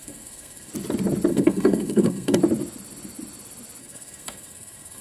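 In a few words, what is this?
chopping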